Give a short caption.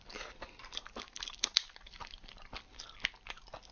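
Close-up eating sounds of raw spiny lobster meat: biting and chewing, with frequent short clicks and crackles from the tail shell as the meat is pulled out of it.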